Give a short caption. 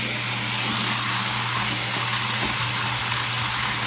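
Bathroom tap running steadily into a ceramic sink while a hand is rinsed under the stream.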